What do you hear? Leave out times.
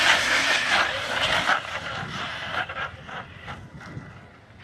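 Team Losi electric RC truck, run on a 3-cell battery, driving fast over dirt.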